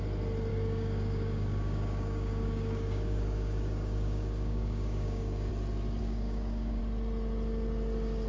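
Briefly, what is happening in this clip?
Atlas 140 W wheel excavator's diesel engine running steadily while the boom and bucket are worked, with a hydraulic whine that comes and goes as the functions move.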